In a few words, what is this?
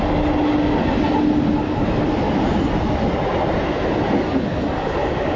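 train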